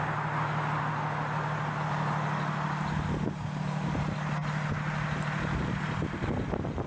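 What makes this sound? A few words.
truck engine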